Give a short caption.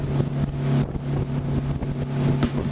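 Outboard motor running at speed, a steady low hum under the rush of wind on the microphone and water off the hull.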